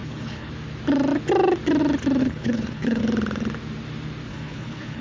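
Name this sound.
singing voice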